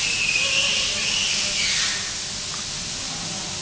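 Hot-air heat gun blowing with a steady hiss, louder and with a faint whistle for about the first two seconds, as hot air is used to soften a PVC repair patch.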